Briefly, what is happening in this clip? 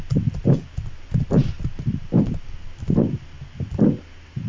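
Typing on a computer keyboard.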